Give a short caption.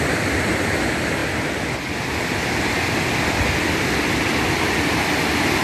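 Steady rushing of a mountain stream pouring over rock slides and cascades into pools.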